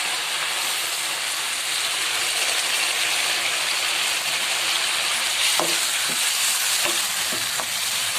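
Fish heads sizzling steadily in a frying pan of hot oil and yogurt-spice masala that has been fried until the oil separates, with a few light knocks from about six seconds in as they are handled in the pan.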